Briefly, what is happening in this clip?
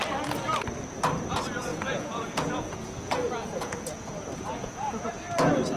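Players and spectators at a soccer game shouting and calling out.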